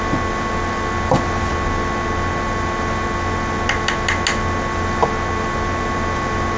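Wooden hearth board and spindle knocking on a tile floor: one sharp knock about a second in, then a quick run of four light taps a little after the middle, over a steady low hum.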